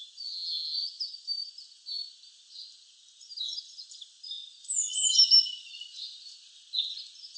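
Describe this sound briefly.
Birds chirping and singing.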